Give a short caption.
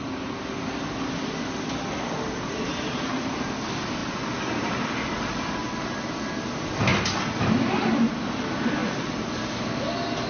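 Robotic press-brake cell and shop-floor machinery running with a steady hum.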